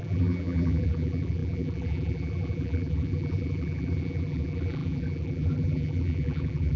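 Dodge Charger R/T's 5.7-litre Hemi V8 running at fast idle just after a cold start. The note dips briefly under half a second in, then holds steady.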